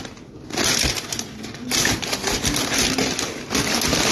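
Aluminium foil wrapping on a cake crinkling and crackling as it is handled, in several bursts after a brief pause near the start.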